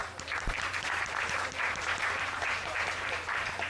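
Audience applauding with scattered hand claps.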